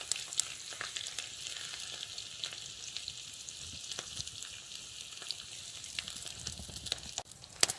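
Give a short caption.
Knife work on a split log.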